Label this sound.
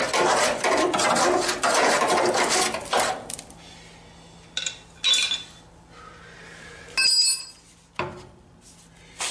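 rusty sheet metal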